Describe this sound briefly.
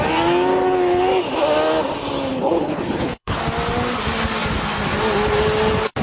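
Caparo T1's V8 engine revving hard under acceleration. Its pitch climbs and drops back again and again as it shifts up through the gears, across several clips joined by abrupt cuts.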